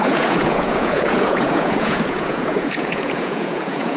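Steady rush of a small stream's running water, with a few faint clicks.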